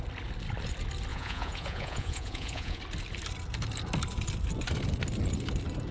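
Wind buffeting the microphone and water slapping against a kayak hull, with scattered light ticks as a fishing reel is worked and a hooked bluefish is brought alongside.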